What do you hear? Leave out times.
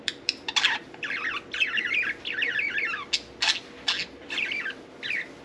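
Budgerigars chattering and warbling in a continuous stream of short chirps and twitters, over a faint steady hum.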